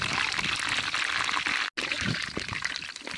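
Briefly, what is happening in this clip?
Water pouring and splashing.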